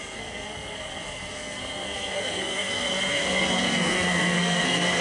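Siemens Class 350 Desiro electric multiple unit approaching along the platform, growing louder from about one and a half seconds in. A steady high whine and, as it draws near, a lower hum sit over the rumble of the wheels.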